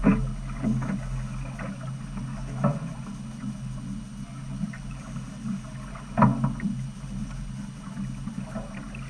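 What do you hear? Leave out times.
A fishing boat's engine idling with a steady low hum, overlaid by scattered knocks and clicks.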